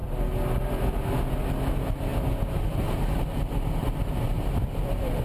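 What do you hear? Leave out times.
BMW Z4 M Coupe's S54 inline-six heard from inside the cabin under hard acceleration, its pitch climbing in long rising sweeps and falling back at each upshift, over heavy wind and road noise.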